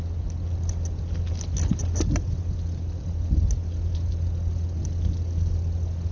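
A car running: a steady low rumble, with scattered light ticks, most of them around one and a half seconds in.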